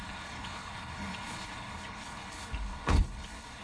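A car door shutting with one loud thump about three seconds in, heard from inside the 2017 Toyota Corolla's cabin over a low steady hum.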